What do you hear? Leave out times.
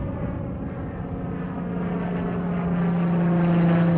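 A P-51D Mustang and a P-63F Kingcobra fly by together in formation, their V-12 piston engines and propellers droning as the pitch drops with each pass.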